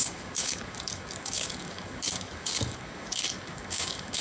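A coloured pencil with a worn-flat tip is being twisted in a handheld pastel-pencil sharpener. The blade shaves the wood and lead in short, dry, high-pitched strokes, about two a second.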